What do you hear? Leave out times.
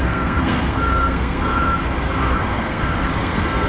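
Steady traffic and engine rumble.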